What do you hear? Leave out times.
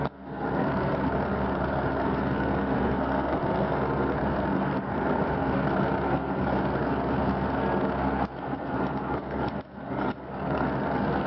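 Excavator running with its screening bucket turning, a steady hum under a dense mechanical rattle as soil and stones tumble through the screen.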